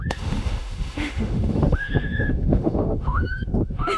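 A person plunging feet-first into a lake: a sudden splash about a third of a second in, then water churning and sloshing around her. A high voice cries out briefly twice in the second half.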